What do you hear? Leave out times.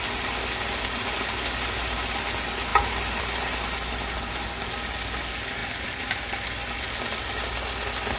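Chicken breast pieces sizzling in hot oil in a nonstick frying pan, with a few short clicks of metal tongs against the pan.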